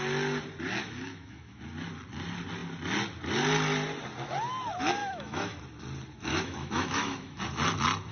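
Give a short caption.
Monster truck engine revving hard again and again, its pitch rising and falling, with sharp loud knocks among the revs.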